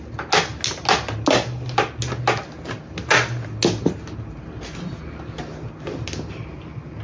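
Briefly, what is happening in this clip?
Mahjong tiles clacking on the table as players draw and discard: irregular sharp clicks, a few much louder than the rest, bunched in a couple of quick runs.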